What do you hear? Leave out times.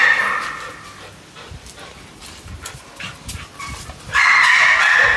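A pit bull terrier working a spring-pole toy.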